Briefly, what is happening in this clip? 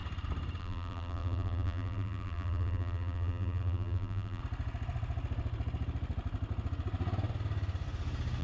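AJP PR7's single-cylinder engine running steadily at low revs, with an even rapid beat, as the motorcycle rolls slowly.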